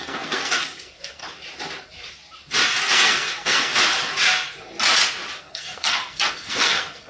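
Scraping and rattling of a wall fan's wire guard and a plastic cable tie being handled and threaded through it, in several short bursts, the longest starting about two and a half seconds in.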